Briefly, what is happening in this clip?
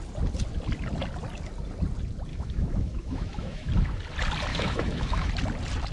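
Water sloshing and splashing around a person wading in deep water, irregular.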